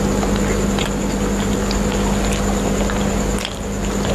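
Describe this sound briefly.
Close-miked chewing and biting of chicken kabab, with small scattered clicks of forks on food and paper plates, over a steady background hum.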